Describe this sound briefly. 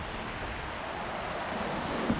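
River rapids: fast current rushing and churning in standing waves around a small boat, with wind buffeting the microphone.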